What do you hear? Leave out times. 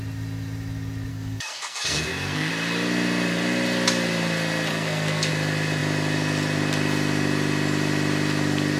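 Honda Civic Sport hatchback's 1.5-litre turbocharged four-cylinder on its stock exhaust, cold-started: it catches at once and holds a steady fast idle.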